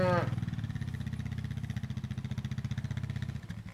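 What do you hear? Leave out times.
Two moos from Galloway cattle.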